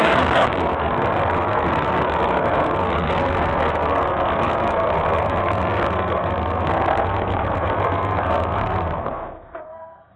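Pro stock race car engine running loud and steady with a low drone while the car rolls slowly, then shut off about eight and a half seconds in. A single sharp knock follows about a second later.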